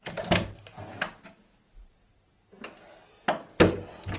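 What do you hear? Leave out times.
Three short clusters of sharp clicks and knocks.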